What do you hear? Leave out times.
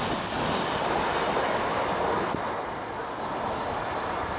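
Passenger express coaches rushing past at speed: a loud, steady rush of wheel and rail noise with clickety-clack over the rail joints.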